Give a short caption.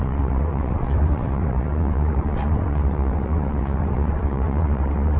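Steady low outdoor rumble.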